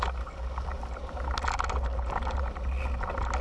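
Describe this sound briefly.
Mountain bike riding fast over a dirt trail: constant wind rumble on the camera's microphone, with the clatter and rattle of the bike and its tyres over the rough ground.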